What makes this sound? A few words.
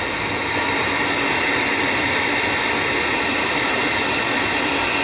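TV static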